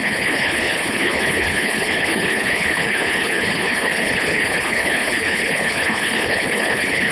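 Small cascade in a rocky mountain stream, water rushing steadily over the rocks.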